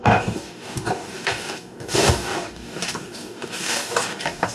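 Hands kneading sticky flour-and-egg dough in a disposable aluminium foil pan: irregular crinkling of the thin foil and squishing of the dough, with a sharp knock near the start.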